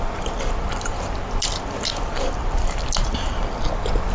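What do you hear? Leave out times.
Close-miked chewing and wet mouth sounds of someone eating rice with pork and vegetable pinakbet by hand, with many short smacks and clicks throughout, over a faint low hum.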